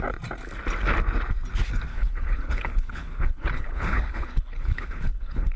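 Wind rumbling on the microphone, with irregular knocks and rustles from the camera being handled.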